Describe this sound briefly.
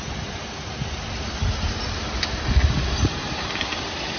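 Wind buffeting the microphone outdoors.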